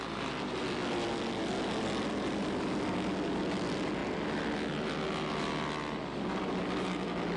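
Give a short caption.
Several vintage 1970s flat-track racing motorcycles running hard around the track, their engines overlapping.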